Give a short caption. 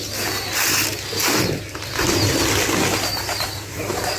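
Rustling of a woven plastic sack being handled and shaken out, with fish dropping and slapping onto the dirt ground in several short bursts. Birds call faintly in the background.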